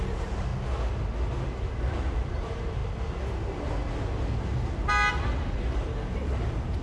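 City street traffic with a steady low rumble of passing cars, and one short vehicle-horn toot about four and a half seconds in.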